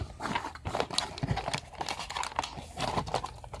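Cardboard box flaps and paper sheets rustling and crinkling as they are handled, with many irregular small clicks and scrapes.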